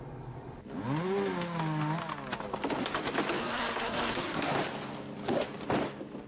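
A chainsaw revs up and runs. Then a felled tree cracks and splinters as it topples and lands with two heavy thuds near the end.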